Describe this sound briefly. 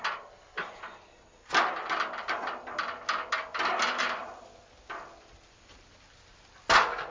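Aluminium ladder clanking and rattling as it is handled and moved against the steel tank.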